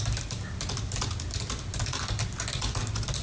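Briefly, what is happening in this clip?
Typing on a MacBook laptop keyboard.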